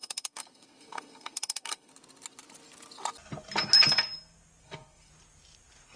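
An impact wrench hammering on the axle nut of a Nissan LEAF front hub in short rapid bursts. After a cut, loud metal clanks from handling the hub, knuckle and brake assembly, with a smaller knock near the end.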